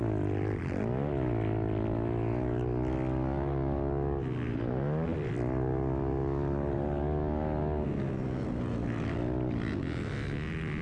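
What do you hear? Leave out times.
Onboard sound of a Honda CRF110 pit bike's small single-cylinder four-stroke engine racing around a motocross track, revving up and dropping back again and again as the rider accelerates, shifts and backs off for jumps and corners, over steady wind and ground noise.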